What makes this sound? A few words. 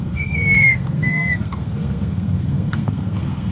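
macaque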